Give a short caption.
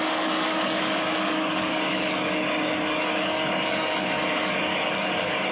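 New Holland combine harvester running steadily as it cuts and threshes ripe wheat.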